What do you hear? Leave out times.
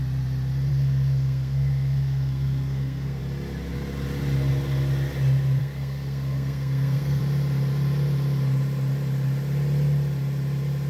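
Kawasaki Z900RS inline-four engine idling steadily just after a cold start, its crankcase freshly filled with 10W-40 oil that is still being pumped through the engine.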